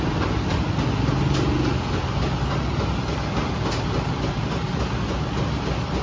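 Automatic bread-baking machine running with a steady, loud mechanical hum and rumble, and a faint tick about every two and a half seconds.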